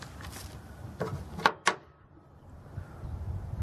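A few sharp plastic clacks and knocks, about one and a half seconds in, as a hummus tub and a metal spoon are handled on a table. A low rumble follows near the end.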